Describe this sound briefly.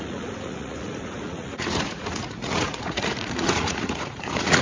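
A steady hiss.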